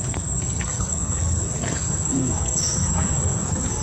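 Steady high-pitched drone of insects over a low rumble, with two short high chirps, one about three seconds in and one near the end.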